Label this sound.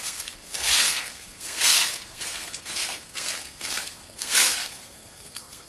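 broom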